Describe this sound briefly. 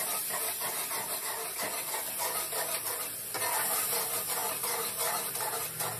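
A metal spoon scraping and stirring a thick spice paste frying in an aluminium pot, with a low sizzle.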